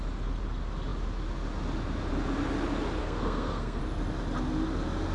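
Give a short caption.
City street traffic noise.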